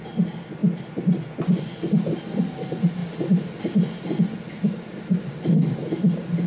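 Fetal heart monitor's Doppler speaker playing the unborn baby's heartbeat during a non-stress test: a steady, even pulse a little over two beats a second.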